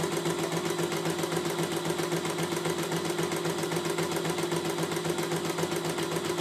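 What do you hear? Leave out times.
CNY E900 computerized embroidery machine stitching out a design, its needle running at a fast, even rate. The sound is steady throughout, with no pauses.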